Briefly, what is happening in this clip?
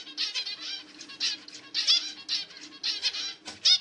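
Male zebra finch singing: a few scattered notes.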